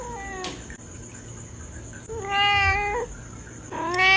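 A cat meowing: a faint falling call at the start, then two clear meows, about two seconds in and near the end. The last is the loudest and longest.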